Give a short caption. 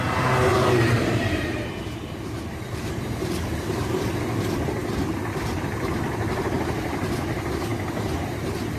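A freight train passing close by.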